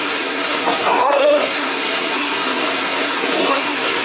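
A small dog gives a short whimpering call about a second in and a fainter one near the end, over a steady low hum.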